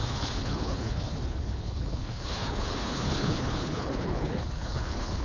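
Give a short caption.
Surf breaking and washing up a sandy beach in gale-force wind, with the wind buffeting the microphone as a heavy low rumble.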